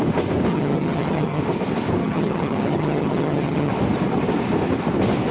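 Passenger coach of an Intercity express running at speed, heard at an open door: a steady rumble and rattle of wheels on the rails, with wind rushing past.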